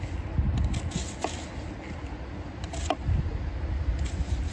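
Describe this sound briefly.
Knife slicing a red onion on a wooden cutting board.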